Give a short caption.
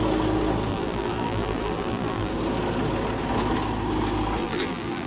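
JCB backhoe loader's diesel engine running steadily while it works its loader arm, with a steady whine over the engine note.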